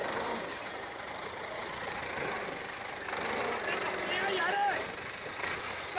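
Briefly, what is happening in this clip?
Farm tractor engine running steadily as it drags a scraper through a heap of wheat straw.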